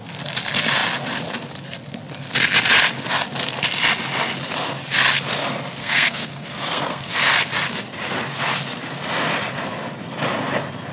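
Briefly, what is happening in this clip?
Dry, porous grey concrete blocks crushed by hand, the crumbs and dust pouring onto a heap of crushed concrete.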